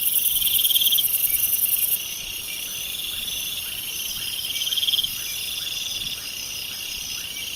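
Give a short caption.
Insect chorus.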